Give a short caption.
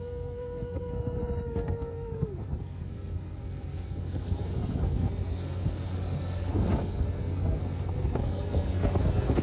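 Boat outboard motor running as a small fishing boat gets under way and picks up speed on a lake.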